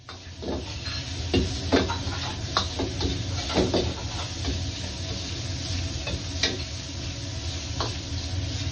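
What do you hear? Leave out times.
Meat and okra stir-frying in hot oil: a steady sizzle with frequent scrapes and clicks of a spatula against the pan.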